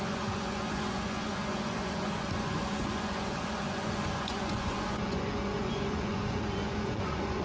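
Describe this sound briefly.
Steady mechanical hum of bakery machinery, such as fans and the oven's burner, with a few faint knocks from dough being handled.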